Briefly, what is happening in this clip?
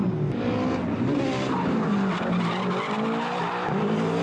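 Drift car engine revving hard, its pitch rising and falling again and again as the throttle is worked through a slide, with tyre squeal and skidding under it.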